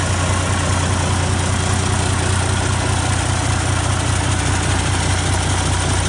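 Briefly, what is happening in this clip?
Doosan DV11 inline-six turbodiesel on a test stand started from cold.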